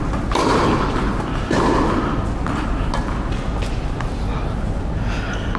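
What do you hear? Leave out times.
Tennis balls being struck by rackets and bouncing on an indoor hard court.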